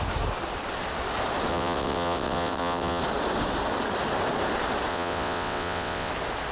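Sea surf washing onto the shore, swelling over a couple of seconds and then easing off, with wind buffeting the microphone at the start.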